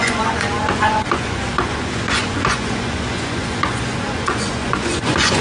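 Chef's knife halving grapes on a plastic cutting board: sharp, irregular knocks of the blade on the board, about two a second.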